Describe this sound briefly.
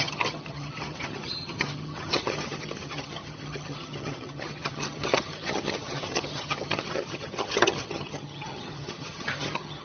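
Squirrel digging and rummaging in a potted plant: irregular scratching, rustling and snapping of dry stalks, with crinkling of the thin plastic pot.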